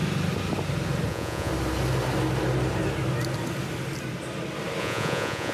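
A low engine rumble, swelling to its loudest about two to three seconds in and then easing off.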